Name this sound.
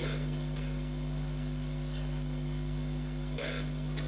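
cough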